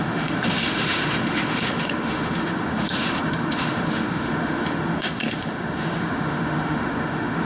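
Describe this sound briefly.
Paper rustling and sliding as envelope and book-page sheets are handled on a cutting mat, with a few sharp taps and clicks, over a steady low hum.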